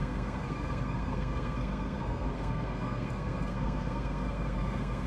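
Squirrel-cage blower fan running steadily as a fume extractor, pulling air hard: an even rush of air with a few faint steady tones.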